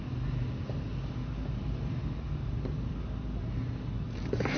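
Steady low hum of a running motor, with a short scratchy rustle about four and a half seconds in.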